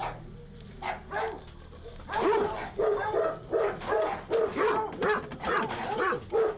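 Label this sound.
dog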